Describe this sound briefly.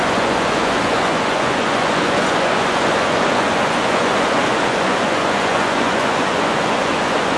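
Floodwater of the Jizera river in flood, rushing steadily with an even, unbroken noise.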